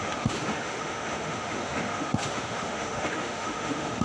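Steady rush of backwater and wind, with three sharp knocks about two seconds apart as bricks are handled on and over the side of a wooden boat.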